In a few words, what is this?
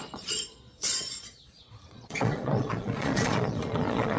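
machine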